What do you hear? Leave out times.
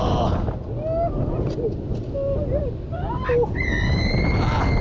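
Heavy wind rushing over the microphone of a launched roller coaster in motion, with riders screaming and yelling in several bursts.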